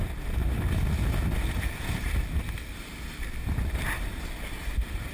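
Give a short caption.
Wind buffeting the microphone high in a square-rigger's rigging: an uneven low rumble that swells and fades.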